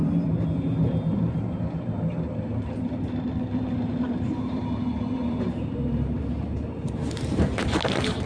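Inside a moving electric bus: steady low electric drive hum under road rumble. A louder rattling clatter with sharp knocks sets in near the end.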